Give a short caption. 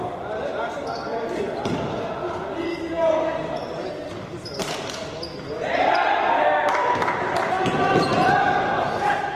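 Floorball game in a large, echoing sports hall: players' voices calling and shouting across the court, with scattered sharp knocks of sticks hitting the plastic ball.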